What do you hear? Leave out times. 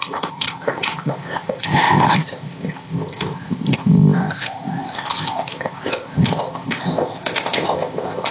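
Several people biting and chewing mango slices dipped in chili sauce, with many sharp crunching clicks and mouth sounds, a few louder bites standing out.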